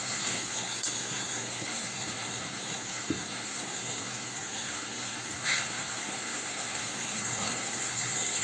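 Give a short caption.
Marinated pork pieces frying in oil in a small marble-coated electric multi-cooker pot: a steady sizzle that grows slowly louder, with a few small pops.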